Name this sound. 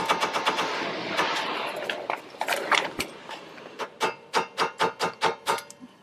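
hammer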